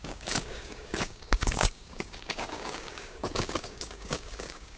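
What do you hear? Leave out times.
A hiker's footsteps crunching over loose pebbles and dry leaf litter on a dried-up stream bed, an irregular run of crackly steps.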